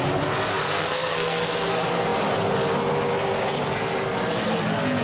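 A pack of Super Late Model stock cars' V8 engines running hard as the field races around the paved oval, several engine notes overlapping and shifting in pitch.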